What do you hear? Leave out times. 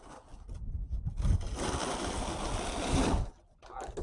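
Scissors cutting open a cardboard shipping box.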